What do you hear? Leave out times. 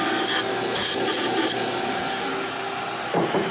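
Grizzly G0602 metal lathe stopped, with a few light clicks and knocks of handling.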